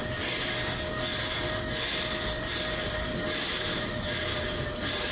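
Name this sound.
breathing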